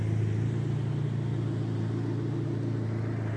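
A car engine idling, a steady low hum that does not change.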